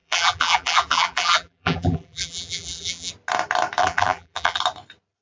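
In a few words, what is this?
cutting board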